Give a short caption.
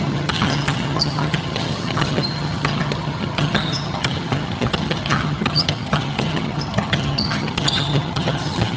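Basketballs being dribbled hard on a court.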